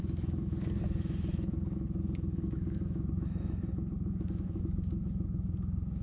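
Steady low engine drone with an even texture, with a few light clicks and rattles about half a second in and near the end.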